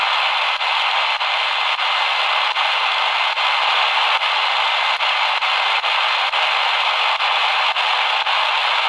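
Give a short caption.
Shortwave static from the speaker of an XHDATA D-328 pocket radio on its 4.75–5.06 MHz shortwave band: a steady hiss with faint crackles while it is tuned between stations, with no station coming in.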